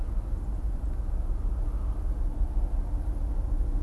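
A steady low rumble with a faint hiss. This is outdoor background noise on the camera's microphone, with no distinct event in it.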